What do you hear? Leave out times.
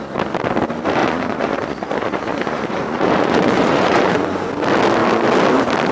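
BMW R 1200 GS Adventure's boxer-twin engine running under way on a gravel track, mixed with heavy wind buffeting on the microphone.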